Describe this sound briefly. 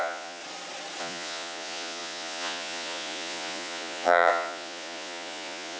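iRobot Roomba 650 robot vacuum running steadily.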